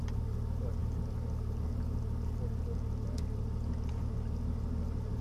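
Steady low hum from the bass boat's motor running while the boat holds position, with a few faint clicks over it.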